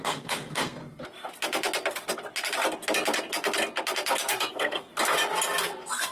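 A small hammer tapping on a Boxford lathe's apron, sharp metal strikes about three a second for the first second. Then comes rapid metallic clicking and rattling as the apron is worked loose and lifted off the lathe.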